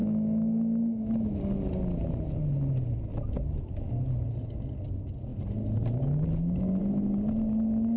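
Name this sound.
car engine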